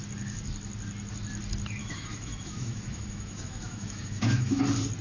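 A cricket trilling steadily in the background, an even pulsing high note, over a low steady hum. A brief low sound comes about four and a half seconds in.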